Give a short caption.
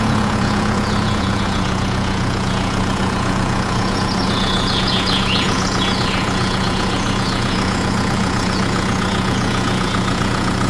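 An engine running steadily at idle, with birds chirping now and then over it.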